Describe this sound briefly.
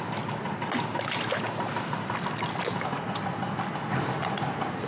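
Bare feet wading through shallow water and soft mud, with irregular splashes and squelches over a steady background hiss.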